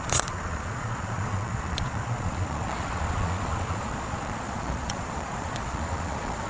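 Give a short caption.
Small Lego plates clicking and snapping against each other as they are fitted together by hand.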